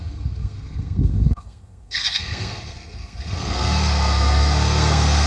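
Hyosung GT 125's 125cc V-twin motorcycle engine running. It fades as the bike pulls away, drops out briefly about one and a half seconds in, then settles into a steady low-rev note from about three and a half seconds in as the bike rolls slowly closer.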